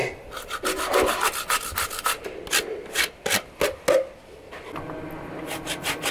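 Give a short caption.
Food grated by hand on a stainless-steel box grater.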